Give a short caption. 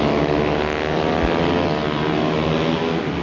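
Moto3 racing motorcycle's 250 cc single-cylinder four-stroke engine running on track, its note falling.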